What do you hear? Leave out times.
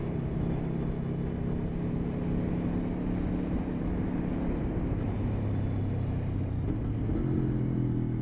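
Motorcycle engine running steadily.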